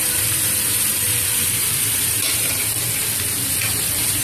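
Chopped onions sizzling steadily as they fry in oil in a steel pan, with a brief click about two and a half seconds in.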